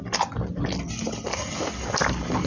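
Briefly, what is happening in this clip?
A person chewing and biting mouthfuls of fried chicken leg and water rice close to the microphone, with many wet clicks and smacks.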